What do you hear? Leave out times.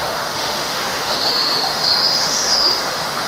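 Steady rush of flowing stream water, with small birds giving short high chirps now and then.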